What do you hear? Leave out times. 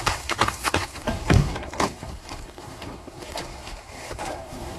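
Doors being handled.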